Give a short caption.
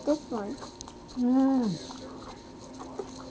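Close-miked eating sounds: chewing and mouth noises come in repeated short bursts. Between them are several brief wordless voice sounds that glide up and down in pitch, over a faint steady hum.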